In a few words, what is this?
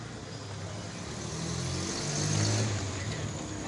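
car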